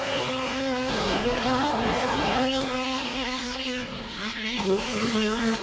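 Several large-scale RC cars' two-stroke petrol engines racing together, each revving up and easing off through the corners, the pitches overlapping and rising and falling.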